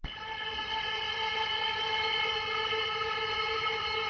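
A loudspeaker in a box playing one loud, steady, buzzy horn-like tone that starts abruptly just after the start and holds without change.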